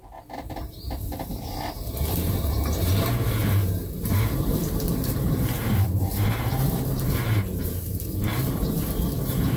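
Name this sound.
hub motor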